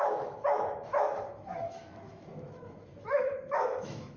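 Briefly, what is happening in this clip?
A dog barking in short, sharp barks mixed with higher yips and whines.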